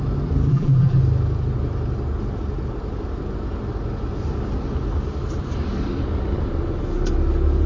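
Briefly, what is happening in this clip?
Car driving on a road.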